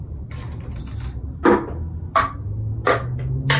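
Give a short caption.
Ping pong balls bouncing on a hard floor.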